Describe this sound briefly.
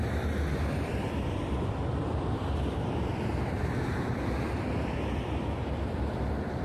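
Steady low rumble of outdoor traffic and wind.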